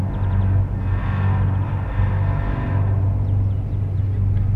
Kienbergpark, Berlin, Deutschland - ropeway post drone
For the IGA (international garden exhibition) 2017, a ropeway was built across the Wuhle river valley, stretching over a few hundred meters . While the ropeway is running, it creates vibrations and resonances in the pole beneath.
(SD702, SL502 ORTF)